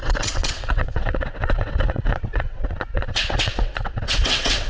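Rapid, irregular pops and clicks of airsoft gas pistol fire mixed with running footsteps, with hissy bursts of shots a little past halfway.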